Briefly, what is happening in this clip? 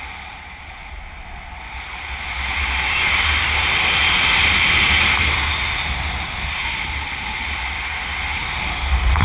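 Wind rushing over a helmet-mounted camera microphone during a parachute canopy descent.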